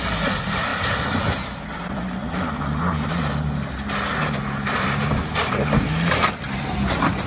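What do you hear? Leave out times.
Lifted VW Golf Mk4 estate's engine revving up and down as it drives through the mud.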